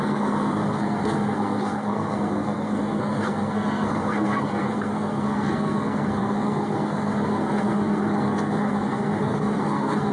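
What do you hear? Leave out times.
Boat engine idling, a steady low hum, with a few faint clicks.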